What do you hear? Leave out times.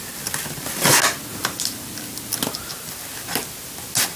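Packing tape on a cardboard box being slit with a utility knife.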